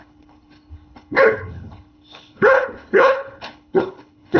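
A dog barking, about five short barks beginning about a second in.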